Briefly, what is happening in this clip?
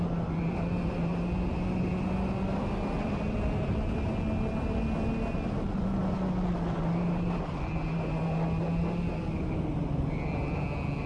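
Vortex ROK two-stroke kart engine at race pace, its revs climbing steadily along each straight and dropping sharply into the corners, several times over.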